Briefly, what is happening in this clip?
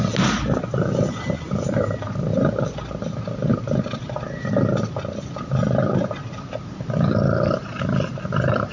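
Domestic cat purring in short, uneven bursts while it eats.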